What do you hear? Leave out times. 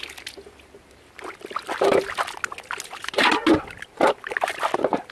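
Water splashing and sloshing in a plastic basin as short pieces of lacquer-tree branch are scrubbed and handled.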